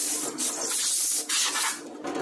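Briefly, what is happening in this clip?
Pillar drill press running with a steady low motor hum, its twist bit drilling a wooden log slice.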